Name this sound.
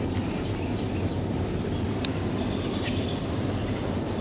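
ambience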